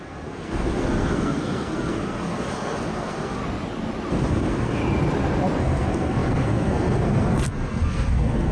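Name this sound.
wind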